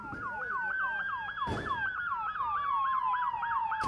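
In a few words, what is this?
police siren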